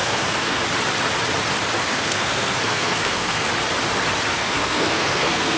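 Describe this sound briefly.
Steady rain falling on trees and leaves, an even hiss of drops.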